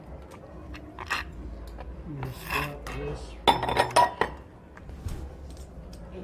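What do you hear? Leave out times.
Casino chips clicking and clinking as they are handled and stacked.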